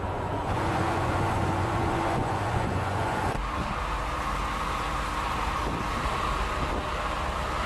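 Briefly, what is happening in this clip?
Mercedes-Benz GenH2 hydrogen fuel-cell truck driving on the road: steady tyre and road noise with humming tones.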